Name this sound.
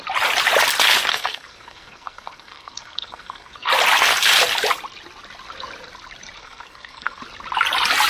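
water splashing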